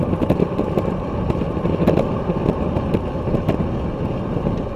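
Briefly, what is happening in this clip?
Wind rush and tyre noise from a road bicycle riding at speed: a steady rushing noise with occasional sharp clicks and knocks.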